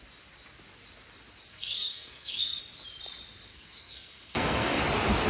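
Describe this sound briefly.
A songbird sings a quick run of high chirping notes over a quiet background.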